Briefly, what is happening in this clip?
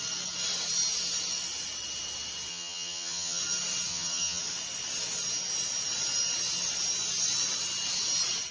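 Table saw ripping a long wooden board lengthwise.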